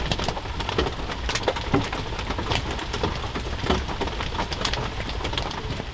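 Heavy rain falling on a camping shelter, heard from inside as a dense, steady patter of drops on the fabric, very loud.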